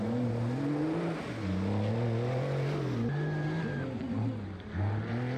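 Off-road race car engine running hard, its note repeatedly rising and dropping as the throttle is worked and gears change.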